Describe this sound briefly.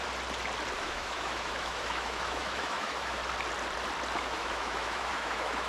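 Small rocky stream flowing steadily.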